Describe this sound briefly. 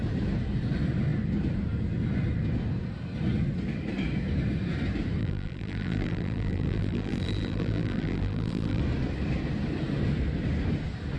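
Intermodal freight train of semi-trailers on flatcars rolling past: a steady rumble of the wheels on the rails with a clickety-clack over the joints.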